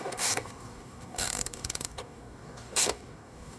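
Ratchet torque wrench tightening a motocross bike's suspension linkage bolts to spec: short, scattered strokes, with a quick run of ratchet clicks about one and a half seconds in.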